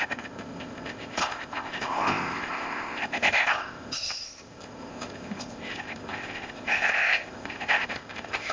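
Small hand wrenches and a feeler gauge clicking and scraping against the adjuster and jam nuts of a Honda GX overhead-valve engine's rocker arm while the valve clearance is set. There is one sharp metallic clink just after four seconds in, and breathing is heard throughout.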